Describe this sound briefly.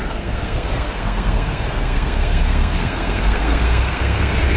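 Steady rain falling, an even hiss throughout.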